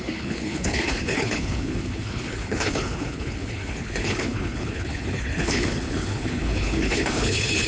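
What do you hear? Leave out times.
Freight cars of a mixed freight train rolling past close by: a steady heavy rumble with repeated clicking and clatter of wheels on the rails.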